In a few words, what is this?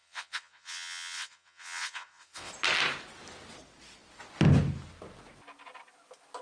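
cordless drill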